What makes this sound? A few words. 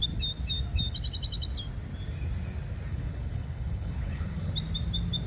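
songbird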